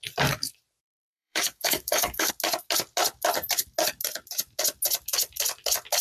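Tarot cards being shuffled by hand: a few light card snaps, a pause of about a second, then a quick steady run of snaps at about five a second.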